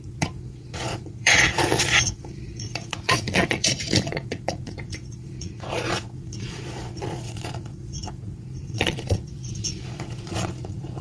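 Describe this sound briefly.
Scattered clinks, knocks and rattles of a plastic mini food chopper's bowl and lid being handled on a kitchen counter as onion pieces go in, with quiet gaps between, over a faint steady hum.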